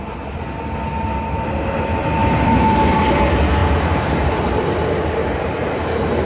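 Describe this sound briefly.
Koleje Małopolskie EN76 (PESA Elf) electric multiple unit passing along the platform.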